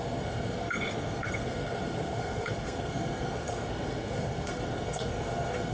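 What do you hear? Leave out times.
A fork clicking and scraping against a ceramic plate: a scattering of sharp, light clinks.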